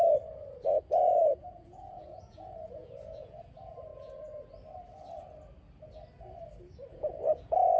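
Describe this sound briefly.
Spotted dove cooing: a long run of loud, rounded coo notes repeated in quick succession.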